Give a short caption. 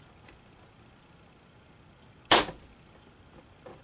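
Clips along the front of an early-2006 MacBook Pro's top case snapping loose from the bottom case as the case is rocked up.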